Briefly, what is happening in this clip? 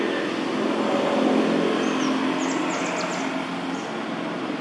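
Outdoor ambience with a steady background hiss. Short, high, falling bird chirps are scattered throughout.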